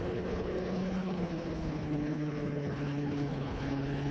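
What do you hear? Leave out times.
Raket 120 single-cylinder two-stroke kart engine running hard.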